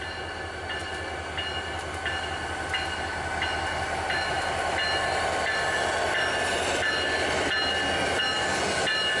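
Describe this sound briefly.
New England Central diesel freight train passing slowly: the locomotive's engine grows louder as it approaches and goes by.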